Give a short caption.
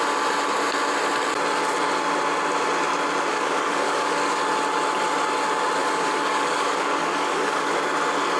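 Light clatter of sliced onions dropping into a frying pan.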